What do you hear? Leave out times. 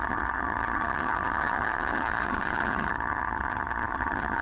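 Small two-stroke engine of a Jawa Pionýr moped running under way, a steady buzz that wavers in pitch with the throttle.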